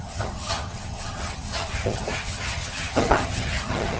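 Whiteboard eraser wiping across a whiteboard: faint, repeated rubbing strokes.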